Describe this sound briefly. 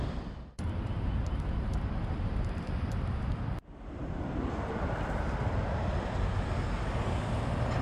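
Steady roadside traffic noise from cars, buses and trucks on a busy multi-lane city road.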